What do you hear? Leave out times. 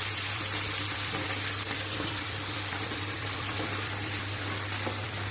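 Chicken pieces deep-frying in hot oil in a kadai.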